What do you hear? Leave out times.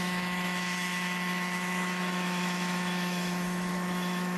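Radio-controlled scale Bell 47 model helicopter flying: a loud, steady pitched drone of engine and rotors.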